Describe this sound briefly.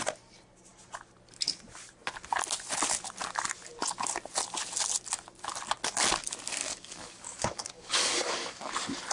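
A cardboard hobby box of 2021-22 Upper Deck Series Two hockey cards being opened and its card packs torn open by hand.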